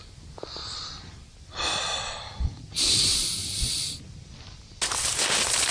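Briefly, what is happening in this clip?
A person breathing heavily.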